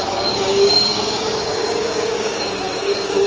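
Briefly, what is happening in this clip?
Bagless upright vacuum cleaner running steadily as it is pushed over a wool rug: a continuous motor hum that wavers slightly, with a thin high whine on top.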